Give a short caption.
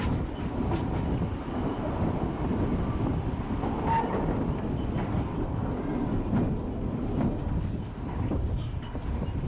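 Narrow-gauge passenger train running along the track, heard from an open carriage window.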